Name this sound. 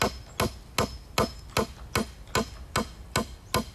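hatchet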